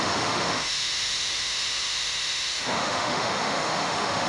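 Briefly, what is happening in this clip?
Steady hiss of amplified outdoor background noise coming out of the Google Sound Amplifier app on an Android phone.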